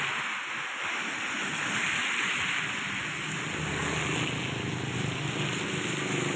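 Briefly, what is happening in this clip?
Heavy rain hissing steadily on a wet road, with vehicles driving through the water.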